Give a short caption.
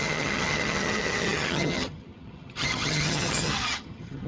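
Cordless drill with a 9/32-inch bit boring through sheet metal.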